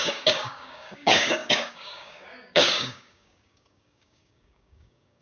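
A person coughing: several harsh coughs in quick succession through the first half, the last one about two and a half seconds in.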